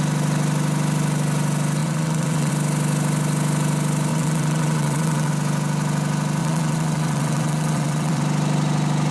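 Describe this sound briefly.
Engine of a 1952 Unit 614 crawler crane idling steadily.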